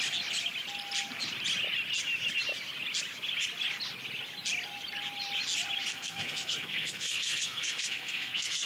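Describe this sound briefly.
A flock of monk parakeets calling: a dense, unbroken chatter of many overlapping high-pitched chirps.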